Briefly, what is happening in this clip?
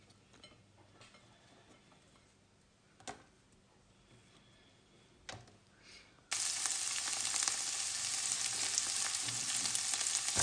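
Sliced onions frying in oil and butter in a stainless steel pan.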